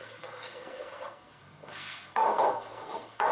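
Water poured from a small plastic cup into the clear plastic tank of a toy tornado tower, a low trickle and splash. Near the end come two sharp knocks about a second apart, the loudest sounds.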